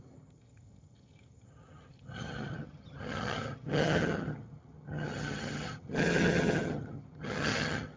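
Loud heavy breathing: about six breaths in and out, each under a second long, starting about two seconds in. Before them, a faint steady high tone over quiet outdoor ambience.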